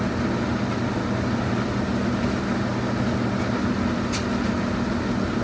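Steady low hum of a running motor or electrical appliance, with one faint click about four seconds in.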